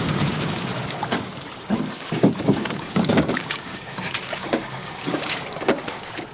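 Small gas motor on an aluminium jon boat running and fading as it is throttled back during the first couple of seconds. Then scattered light knocks and water splashes as the boat drifts.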